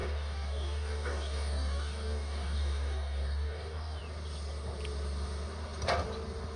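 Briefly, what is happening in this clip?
Caterpillar hydraulic excavator's diesel engine running steadily with a low hum as it digs soil.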